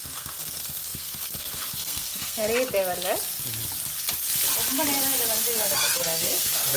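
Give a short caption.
Onions and green chillies sizzling as they fry in hot oil in a steel wok. A ladle stirs them in repeated strokes that scrape against the pan. The sizzle starts loudly as the first chopped ingredients hit the oil.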